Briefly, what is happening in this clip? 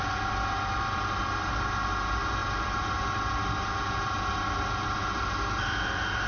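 Valve refacing machine running steadily, its motor and grinding wheel giving a steady hum with several held tones while the valve tips are ground.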